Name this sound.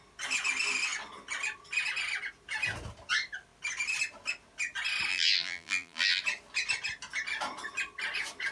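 cockatiel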